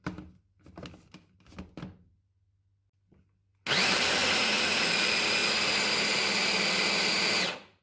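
A few knocks, then an electric mini chopper runs at full speed for about four seconds with a steady high whine, blending pancake batter of banana, milk and protein shake powder. It stops, then runs again in a short burst.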